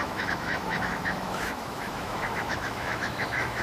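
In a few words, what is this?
duck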